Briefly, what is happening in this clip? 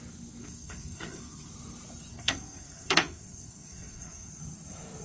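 Steady high chirring of insects throughout, with scattered knocks and clunks of heavy metal tractor parts being handled.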